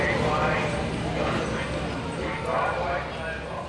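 Indistinct voices and general crowd bustle, with some clattering, fading out toward the end.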